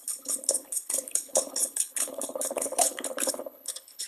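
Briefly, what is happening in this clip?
Metal fork whisking eggs and milk in a bowl: rapid clinking and scraping of the tines against the bowl, with a couple of short pauses.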